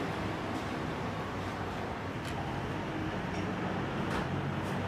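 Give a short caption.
Steady low rumble of traffic and busy street-side eatery noise, with a few faint clinks of spoons and chopsticks against bowls.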